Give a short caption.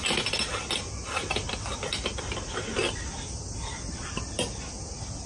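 Scattered light clicks and knocks of a metal moka pot being picked up, gripped and handled on a wooden board, with a sharper click late on.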